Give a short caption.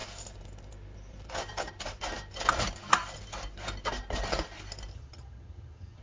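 A metal spoon scrapes and clinks against a glass bowl as it tosses crisp fried thenkuzhal pieces in jaggery syrup. The sound is faint and comes in short bouts of clicking, with pauses between them.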